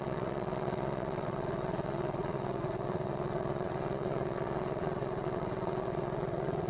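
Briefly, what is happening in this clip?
Mygale 500 micro excavator's small engine running steadily, driving the hydraulic boom as it lifts a suspended engine block.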